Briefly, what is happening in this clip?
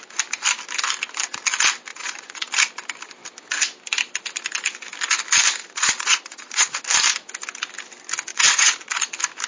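Mozhi 3x3x5 Watchtower cuboid puzzle being turned rapidly: quick bursts of plastic clicking and clacking as the layers turn, broken by a few short pauses.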